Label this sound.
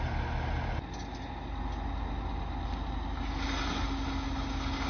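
truck engine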